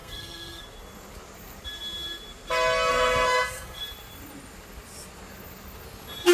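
Vehicle horns honking over road noise. There are a few short, faint toots, one loud horn blast about a second long around three seconds in, and another loud, wavering blast near the end.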